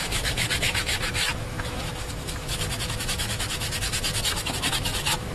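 Sandpaper rubbed back and forth over a rubber bicycle inner tube in quick, rapid strokes, with short pauses about one and a half seconds in and again near the end. The tube is being roughed up around a puncture so that a patch will stick.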